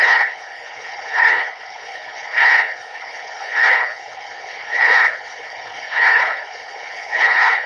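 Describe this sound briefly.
Steam exhaust chuffs from the ESU LokSound decoder in an HO-scale Rivarossi Virginian Blue Ridge 2-6-6-6 locomotive, played through the model's small onboard speaker.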